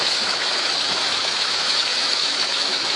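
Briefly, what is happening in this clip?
Muddy floodwater from a torrential downpour rushing down a village street, a steady, unbroken flow of water.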